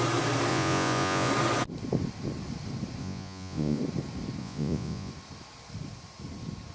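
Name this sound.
hum, wind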